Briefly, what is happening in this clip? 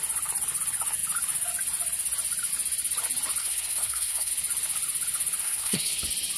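Outdoor insect chorus: a steady, high-pitched drone that holds unbroken.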